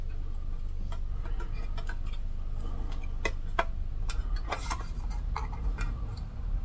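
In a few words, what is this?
model kit part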